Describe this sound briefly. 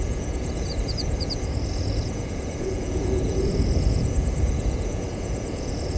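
Night insect chorus: crickets trilling continuously in a fast, high, pulsing chirr.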